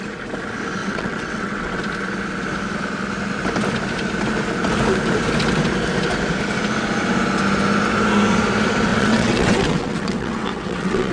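Toyota Land Cruiser 60 Series driving slowly over a rough dirt track, heard from inside the cab: a steady engine drone and tyre-and-road rumble with a higher whine, growing louder through the middle and easing slightly near the end.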